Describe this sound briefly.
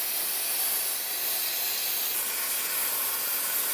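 Oxy-fuel torch with a brazing tip, its flame hissing steadily while it heats the steam pipe joint for brazing.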